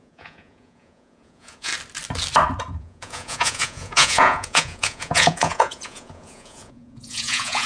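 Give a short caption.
Kitchen prep sounds.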